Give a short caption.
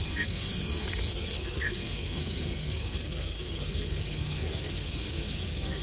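Night chorus of insects.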